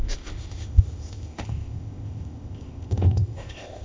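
A trading card box and its contents being handled on a tabletop: scattered light clicks, taps and soft knocks as the cardboard box is opened and the pack lifted out.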